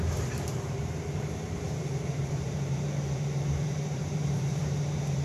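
Inside the cabin of a 2011 Orion VII diesel city bus under way: a steady engine and drivetrain hum over road rumble, with a few light rattles about half a second in.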